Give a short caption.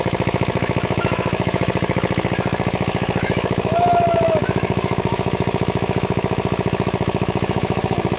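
Small engine of a portable irrigation pump set running steadily with a fast, even chugging.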